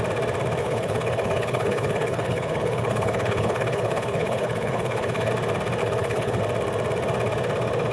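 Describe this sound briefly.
Steady machine running noise with a constant hum, unchanging in level throughout.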